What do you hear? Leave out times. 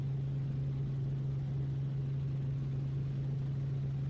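Helicopter in flight heard from inside the cabin: a steady, loud low drone with rushing noise that does not change.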